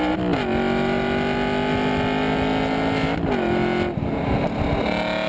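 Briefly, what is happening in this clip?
Aston Martin V8 Vantage's V8 exhaust, recorded close to the tailpipe, running hard under acceleration. The pitch climbs slowly and is broken by brief dips at gear changes several times.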